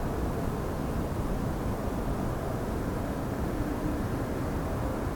Berlin: Vermessungspunkt Maybachufer / Bürknerstraße - Klangvermessung Kreuzkölln ::: 28.03.2012 ::: 00:32